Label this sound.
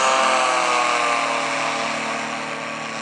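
powered parachute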